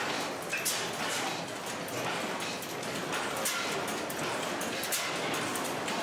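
Many antique stationary gas engines running together: a loud, dense clatter of overlapping pops and mechanical clicks, with no single steady rhythm.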